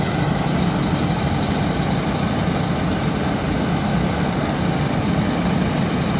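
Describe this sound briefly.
Scania K360IB coach's rear-mounted diesel engine running steadily as the bus stands in the bay.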